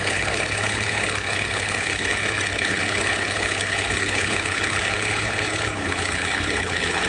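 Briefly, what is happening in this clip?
Farm tractor's diesel engine running at a steady pitch, loud and constant, with no revving.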